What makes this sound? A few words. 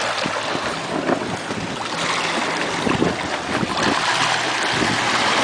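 boat wake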